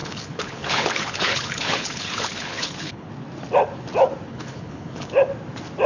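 A dog barking in short single barks, several coming in pairs about half a second apart. A couple of seconds of hissing noise run under it about half a second in.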